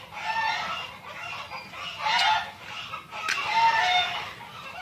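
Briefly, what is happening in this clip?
Chickens clucking, many short calls one after another.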